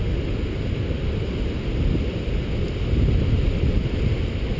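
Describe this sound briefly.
Skógafoss waterfall pouring, a loud, steady rush of falling water heaviest in the low end, with wind and spray buffeting the microphone.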